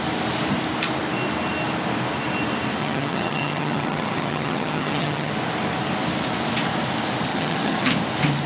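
Kubota compact track loader's diesel engine running steadily under load as it pushes through brush, with several sharp snaps of breaking branches.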